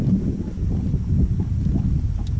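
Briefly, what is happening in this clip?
A bass boat drifting on the water.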